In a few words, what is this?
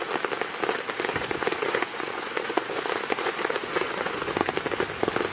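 rain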